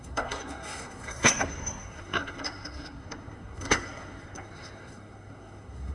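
A handful of light metallic clinks and taps as an alignment dowel and its bolt are worked into the rear subframe mount by hand, the loudest about one and a half seconds in and the last a little past four seconds; only a faint hum follows.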